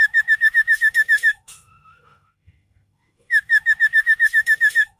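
Caged iora singing: two fast runs of about ten sharp, evenly repeated whistled notes. Each run lasts about a second and a half and ends in a short, quieter, lower warble, and the second run starts about three and a half seconds in.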